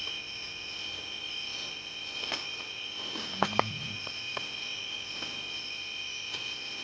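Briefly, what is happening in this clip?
A steady chorus of crickets trilling.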